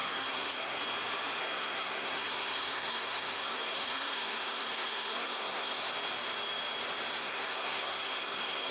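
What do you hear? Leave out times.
Powder-coating booth's extraction fan and electrostatic powder spray gun running together: a loud, steady rush of air with a thin steady whine over it.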